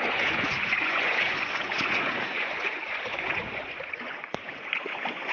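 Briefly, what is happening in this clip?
Shallow river current rushing and lapping around a wader's legs, with small splashes and knocks from a trout in a landing net held in the water.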